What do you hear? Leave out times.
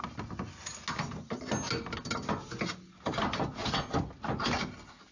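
Irregular clicks, knocks and metallic clanks of hand tools and steering parts as a rack and pinion is handled.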